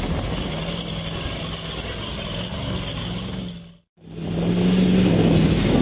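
Engines of lifted Chevy 4x4 trucks revving as their tires spin and churn through deep mud. The sound drops out briefly about three and a half seconds in, and a second truck follows, louder.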